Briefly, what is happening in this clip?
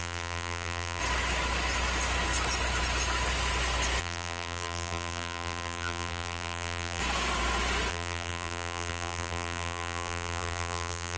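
Heavy construction machine's diesel engine running steadily.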